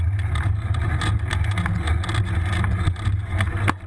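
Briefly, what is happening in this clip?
A mountain bike being ridden, heard through a camera mounted on its handlebars: a steady low rumble from riding runs throughout, with a few sharp knocks and rattles from the bike.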